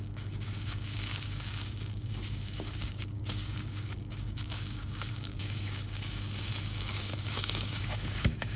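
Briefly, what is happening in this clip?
Plastic bubble wrap being torn open and crumpled off a cardboard box: a continuous crackly rustle.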